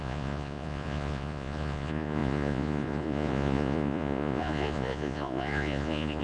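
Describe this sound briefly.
Steady vehicle engine and road noise heard from inside a moving car.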